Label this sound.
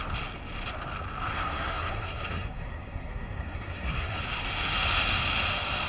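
wind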